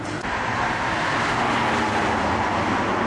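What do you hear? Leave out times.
Road traffic: a vehicle running close by on the street.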